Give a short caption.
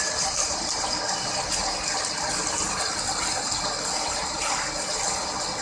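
Heavy-duty lathe turning a large steel cylinder with two tools cutting at once.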